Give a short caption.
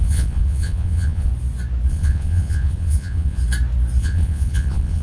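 Metal grooming comb raked through a long-haired Chihuahua's coat: faint, quick, evenly repeated strokes working through a clump of shedding undercoat, over a steady low hum.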